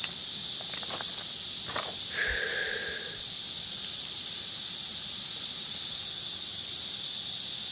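Steady high-pitched insect chorus hissing through the summer heat, with a few footsteps crunching on loose river stones. A brief high note sounds about two and a half seconds in.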